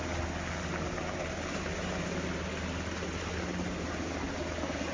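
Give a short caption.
Coast guard helicopter, a Sikorsky MH-60 Jayhawk, flying low: steady loud rotor and turbine noise over a low hum.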